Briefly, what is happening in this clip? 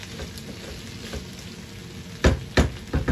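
Chicken pieces, green capsicum and onion sizzling in hot oil in a non-stick pan on high heat, with a steady crackling hiss as they are stirred with a wooden spatula.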